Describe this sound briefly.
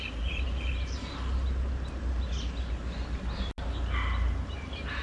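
Birds chirping and calling again and again, with short high notes and some quick rattling trills.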